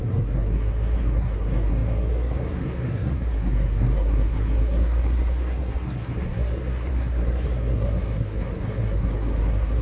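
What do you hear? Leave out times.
Double-decker bus engine and road noise heard from inside the saloon: a low rumble with the engine note rising and falling as the bus pulls away and slows.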